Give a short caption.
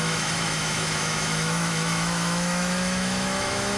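Mercedes Formula One car's 1.6-litre turbocharged V6 hybrid engine running at low revs, heard onboard; its steady note glides and steps up and down in pitch a few times.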